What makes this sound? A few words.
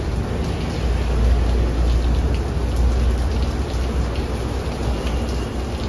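background noise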